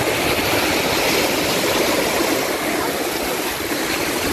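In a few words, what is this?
ocean waves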